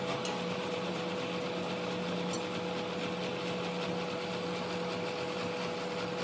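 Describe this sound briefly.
Dump truck engine running steadily while driving the hydraulic pump that lifts the tipper bed on its hydraulic jack, a constant hum with a steady tone above it. Two short sharp clicks sound about a third and half-way through.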